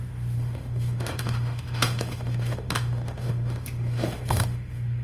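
Small electric cup-turner motor humming steadily with a slight regular pulse as it spins an epoxy-coated tray, with scattered light clicks and taps of handling.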